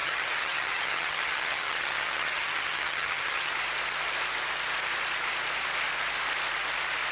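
Audience and dais guests applauding, a steady, even clapping at one level.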